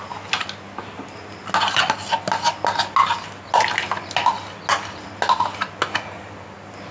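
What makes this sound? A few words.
spoon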